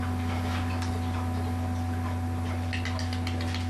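Steady low electrical hum with faint scattered ticks, and a quick run of clicks about three seconds in.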